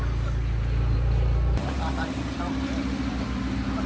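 A car engine running at idle close by, a loud low rumble that changes abruptly about two seconds in to a lower, pulsing note, with faint voices of people around.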